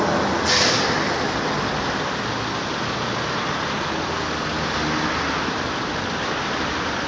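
Steady road and engine noise of a taxi driving along, heard from inside the car, with a short sharp hiss about half a second in.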